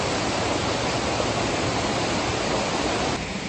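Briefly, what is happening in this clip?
Mountain stream rushing over rocks.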